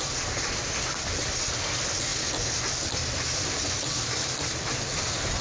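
Long train of C62-type steel open coal wagons rolling past. The wheels run on the rails with a steady rumble, and irregular clicks and clanks come as they cross rail joints.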